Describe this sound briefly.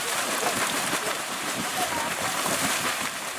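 Bulger's Hole Geyser and the neighbouring Bulger Geyser erupting together.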